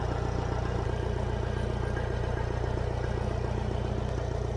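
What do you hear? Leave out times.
International B414 tractor's diesel engine idling steadily.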